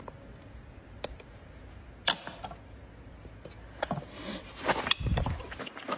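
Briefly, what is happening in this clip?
Hoof rasp filing a horse's hoof wall in short runs of back-and-forth strokes.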